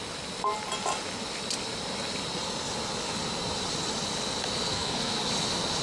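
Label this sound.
camp stove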